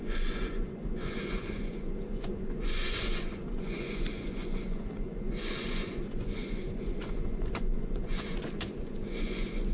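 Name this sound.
sieve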